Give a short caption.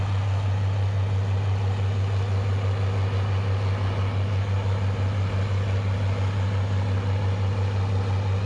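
Heavy farm tractor engines running at a steady pitch, a deep even drone with no revving or stops.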